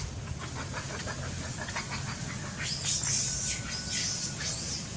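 Short, high-pitched squeaky calls, bunched together from about three seconds in for around two seconds, over a steady low rumble.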